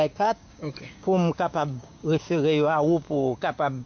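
A man talking, with crickets chirping steadily and high-pitched behind him.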